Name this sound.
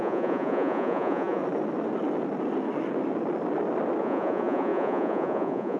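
wind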